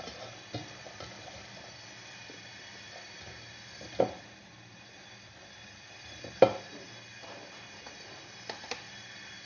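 Sliced green fava beans being scooped by hand from a glazed clay bowl into a metal pot, a soft rustle with a few light clicks. Two sharp clinks of the metal pot against the bowl come about halfway through and again two seconds later, over a steady background hum.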